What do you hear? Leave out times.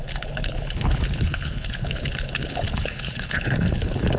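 Underwater sound through a camera housing.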